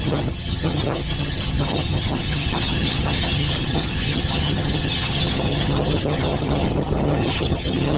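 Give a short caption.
Steam-hauled passenger train running at speed, heard from an open carriage window: steady rumble of the carriages on the track under heavy wind buffeting on the microphone.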